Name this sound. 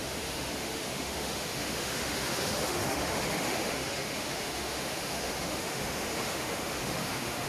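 ocean waves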